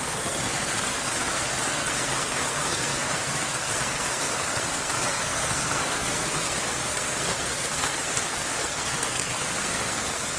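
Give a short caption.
Steady rain falling on corrugated iron roofs, an even hiss.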